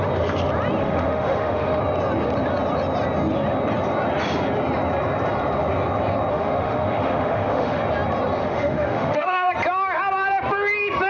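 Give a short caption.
Dirt-track ambience: a steady wash of race-car engine noise with a low hum and crowd babble.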